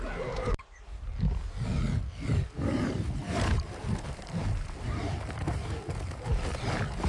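A stampede: heavy running hooves and footfalls thudding over a low rumble, with animal grunts and roars. The sound breaks off abruptly just under half a second in, then picks up again.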